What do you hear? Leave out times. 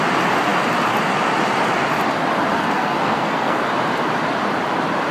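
Steady rushing noise of road traffic.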